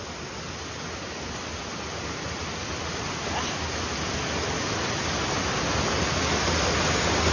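A steady rushing noise, even from low to high, growing gradually louder.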